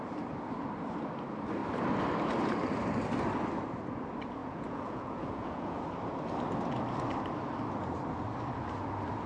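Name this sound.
wind and traffic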